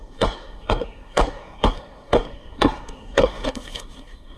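Side axe chopping along the edge of a split wooden shingle, trimming it so that it will sit flat. Sharp, even strikes come about twice a second, around nine in all.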